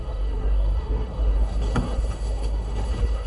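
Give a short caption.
Truck engine idling, heard from inside the cab.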